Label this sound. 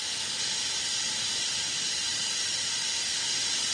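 steam locomotive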